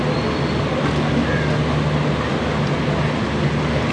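Steady rumble of a passenger train's coaches rolling slowly along the track, with a constant low hum underneath.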